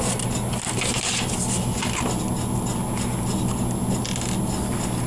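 A sheet of paper being picked up and handled, with a few short rustles over a steady low hum.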